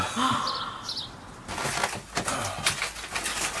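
A woman's voice trails off with a short falling 'oh' in the first half-second. From about one and a half seconds in come scattered knocks, bumps and rustles of two men gripping and shifting a tall potted cactus on a staircase, with faint voices behind.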